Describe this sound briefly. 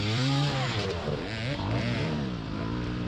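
Two-stroke dirt bike engines revving up and down over and over, their pitch rising and falling as the bikes ride through snow, with a few abrupt breaks between stretches.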